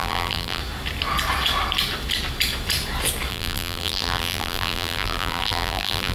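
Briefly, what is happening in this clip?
Wet mouth sounds of eating a whole braised octopus in spicy sauce.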